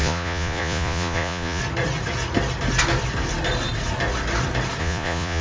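Buko sherbet mixture being stirred by hand in its container, with small scraping and clinking sounds, over a steady low hum of street traffic.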